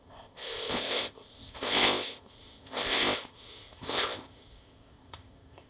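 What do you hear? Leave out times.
A person eating thick ramen noodles.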